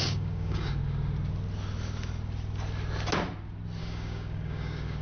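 Semi-truck diesel engine idling steadily, with a rustle at the start and one sharp knock a little over three seconds in.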